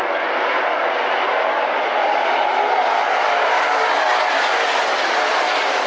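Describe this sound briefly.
A pack of dirt-track modified race cars running hard together, their V8 engines blending into a dense, steady drone.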